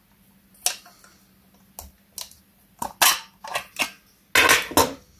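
Metal clicks and clacks from an Ihagee Dresden Exakta camera body as its back cover is unlatched and taken off. A few light clicks come first, then a louder cluster of clacks about four and a half seconds in.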